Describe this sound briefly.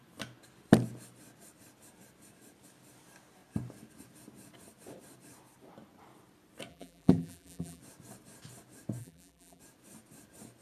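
Dough being rolled out with a ridged wooden rolling pin on a round wooden board: soft rubbing as the pin rolls, broken by irregular sharp knocks of the pin on the board.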